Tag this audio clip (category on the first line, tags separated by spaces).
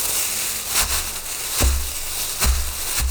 Sound effects > Objects / House appliances
bag Blue-brand Blue-Snowball element foley movement plastic tumble wind